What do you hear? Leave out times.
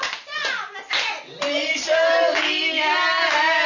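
Several people singing together unaccompanied, with scattered sharp hand claps.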